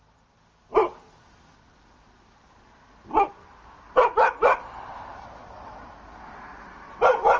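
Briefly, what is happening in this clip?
A dog barking.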